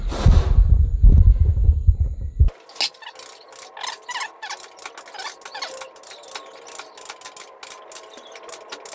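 A low rumble of camera handling, then from about three seconds in a claw hammer striking a modified flathead screwdriver against a compressor motor's steel stator: quick, irregular metal-on-metal taps, about two or three a second, with a ringing after them, as the copper windings are cut loose.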